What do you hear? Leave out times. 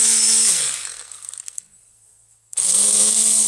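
Patriot ELT 1000 Garden electric string trimmer. Its motor is switched on in two short runs that wind down.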